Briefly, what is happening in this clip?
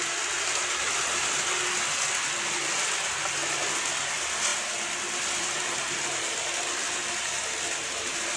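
TOMIX N-scale 103 series model train running along sectional track: a steady whirring of its small motor and gears.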